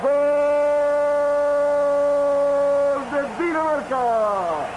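A male Spanish-language TV football commentator's drawn-out shout celebrating a goal, held on one steady pitch for about three seconds, then breaking into several falling cries.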